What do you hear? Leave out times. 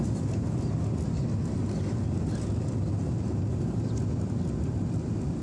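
Steady cabin noise inside an Airbus A330-200 with Rolls-Royce Trent 772B engines: a constant low engine and airflow rumble.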